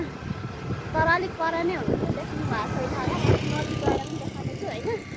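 A woman talking, with a rushing noise behind her voice that swells about two and a half to three and a half seconds in.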